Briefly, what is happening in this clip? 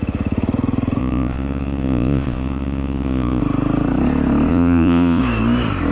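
Off-road motorcycle engine running hard.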